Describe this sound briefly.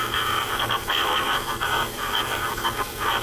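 Steady rushing wind noise on an action camera's microphone: a continuous scratchy hiss that flickers without pause.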